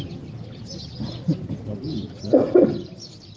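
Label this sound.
bird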